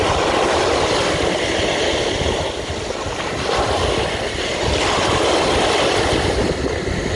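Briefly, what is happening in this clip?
Small ocean waves breaking close by and washing up a sandy beach.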